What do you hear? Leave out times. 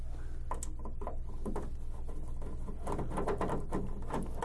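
A screwdriver backing T15 Torx screws out of an HP Designjet printer's plastic top cover: several bursts of small clicks and scrapes, metal on plastic, over a steady low hum.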